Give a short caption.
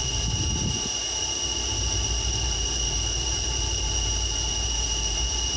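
2007 Haas SL-20 CNC lathe spindle running at a steady 2000 RPM: a steady whine of several high tones over a low hum.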